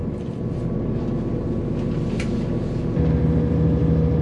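Underfloor diesel engine of a Class 168 diesel multiple unit, heard from inside the carriage as the train pulls away from a station. About three seconds in, the engine note steps up into a louder, steady hum as power is applied for the climb.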